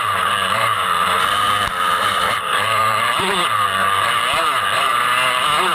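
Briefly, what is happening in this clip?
Dirt bike engines revving hard and continuously, the pitch rising and falling over and over with the throttle.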